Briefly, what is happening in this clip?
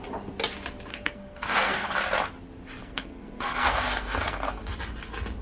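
Small white pebbles rattling and scraping against each other and the wooden pot as they are tipped from a scoop and pushed into place by hand.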